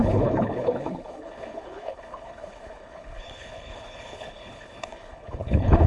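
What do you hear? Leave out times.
Scuba diver breathing through a regulator underwater.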